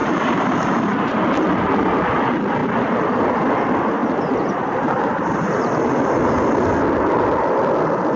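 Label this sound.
jet aircraft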